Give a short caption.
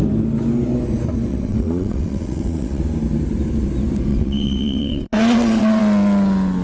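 Superbike engines revving and riding past close by, the pitch of the engine note rising and falling.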